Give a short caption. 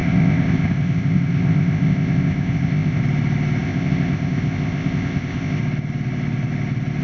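Light aircraft engine and propeller droning steadily, heard inside the cabin.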